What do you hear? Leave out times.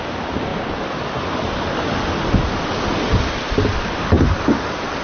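Small waves breaking and washing up a beach, with gusty wind buffeting the microphone.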